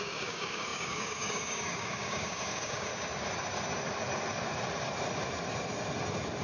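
Twin Williams FJ44 turbofans of a Cessna Citation CJ1 running at taxi power: a steady jet rush with a high whine that slowly drops in pitch.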